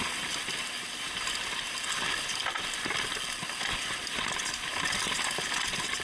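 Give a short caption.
Mountain bike riding downhill on loose slate gravel, heard through a bike-mounted camera.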